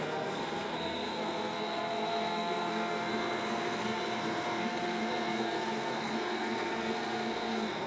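Bosch stand mixer's motor running its wire whisks at a steady speed, beating egg yolks, with a steady whine. Near the end it is switched off and winds down, the whine falling in pitch.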